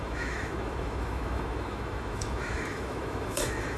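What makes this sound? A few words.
crow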